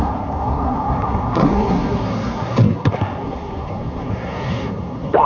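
Car's electric power window motor running for a little over a second, ending with a sharp knock about halfway through, with the steady hum of the car cabin underneath.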